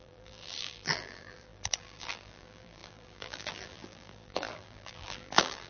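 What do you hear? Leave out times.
A cat pawing and scratching at a wooden surface beside a pile of coffee grounds, the burying motion cats make at a strong smell: scattered light scratches, swishes and a few sharp taps.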